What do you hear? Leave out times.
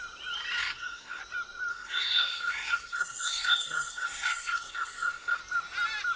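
Chorus of many birds calling and singing together, with high falling whistles and assorted chirps.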